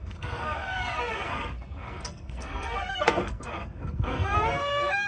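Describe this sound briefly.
Key clicking in the cab door lock of a JCB 3DX backhoe loader.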